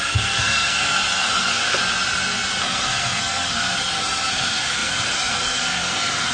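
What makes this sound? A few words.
power tool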